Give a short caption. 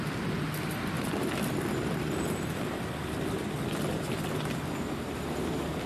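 Steady low rumble of vehicle traffic.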